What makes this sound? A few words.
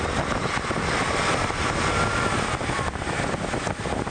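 truck engine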